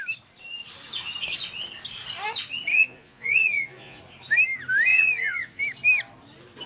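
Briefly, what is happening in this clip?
Cockatiels chirping: short arching chirps repeated in quick clusters of two to four, with a few bursts of rustling and one sharp knock.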